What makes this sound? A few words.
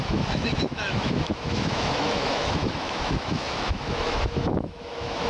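wind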